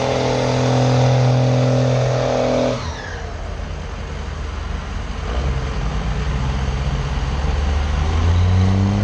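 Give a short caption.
Engine held at steady high revs through a tyre-smoking burnout.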